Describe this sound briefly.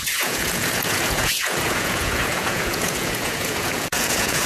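Steady rain falling, a dense hiss of many separate drop hits.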